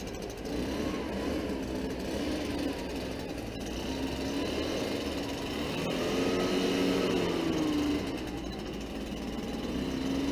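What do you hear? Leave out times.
Gas backpack leaf blower running, its engine speed repeatedly rising and falling as the throttle is worked while blowing leaves.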